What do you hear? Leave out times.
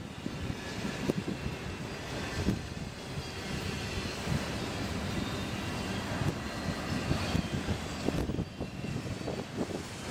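Double-stack intermodal freight train's loaded well cars rolling past: a steady rumble of steel wheels on rail, with repeated knocks as the wheelsets pass and a faint high squeal running through much of it.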